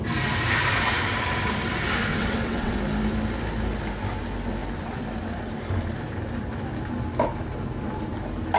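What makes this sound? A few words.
frying egg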